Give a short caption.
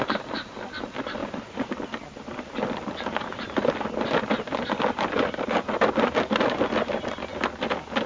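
Potting soil pouring from a bag into a wooden window box.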